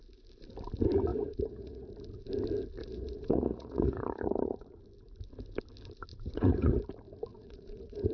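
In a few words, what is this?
underwater water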